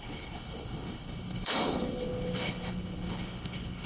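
One sharp metallic clank with a short ring, about one and a half seconds in, from Vise-Grip locking pliers clamped on a stuck screw in an Early Ford Bronco's steel door as the screw is forced to turn.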